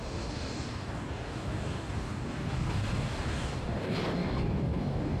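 Wind rumbling on the microphone over steady surf, with a few short scuffs of feet on rock in the second half as someone climbs a rocky sea cliff.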